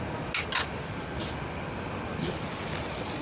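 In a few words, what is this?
spoon and bowl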